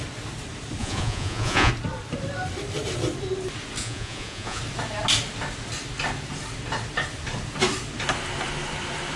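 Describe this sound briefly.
Kitchen clatter of cookware and utensils: scattered sharp clinks and knocks of pots, pans and chopsticks over a low steady background.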